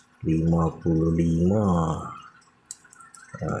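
Mostly a man's voice; in a pause about three seconds in, one light metallic click as the feeler gauge is handled against the cylinder liner.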